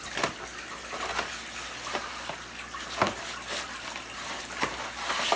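A cardboard kit box being opened and tipped over by hand: irregular scrapes, rustles and light taps.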